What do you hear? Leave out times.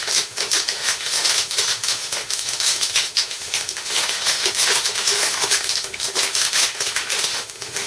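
Clear plastic packaging of an inflatable swim ring being handled and worked at by hand: a dense, continuous run of small clicks and rustles.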